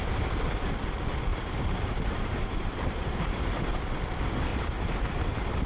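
Steady wind rush on the microphone from a BMW R1150RT touring motorcycle riding at highway speed, about 100–110 km/h, heavy in the low end and drowning out any distinct engine note.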